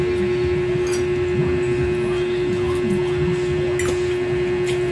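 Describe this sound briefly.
A steady hum at one pitch runs throughout, with a few faint clicks of forks on plates and quiet noodle-eating noises.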